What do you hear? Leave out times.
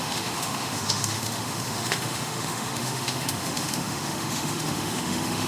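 Steady rain with water dripping and pattering, and birds calling over it.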